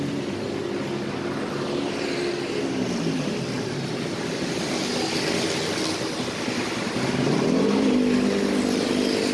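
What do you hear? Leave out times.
Busy road traffic of motorcycles and cars passing close by, engines rising and falling.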